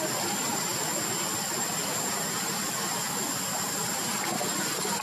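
Steady outdoor background hiss with a thin, high, constant tone running through it, broken by a single short click about five seconds in.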